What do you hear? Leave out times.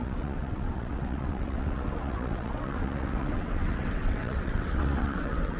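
Busy street ambience: a steady rumble of road traffic.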